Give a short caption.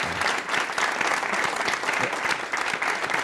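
Theatre audience applauding, many hands clapping at once, starting suddenly and holding steady.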